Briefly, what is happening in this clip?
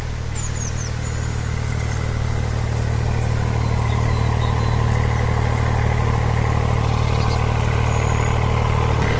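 Narrowboat's diesel engine running steadily as the boat comes along the canal.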